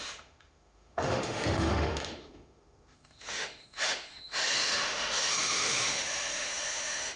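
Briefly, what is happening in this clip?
Cordless drill boring holes through a steel tube, run in bursts with short pauses between them.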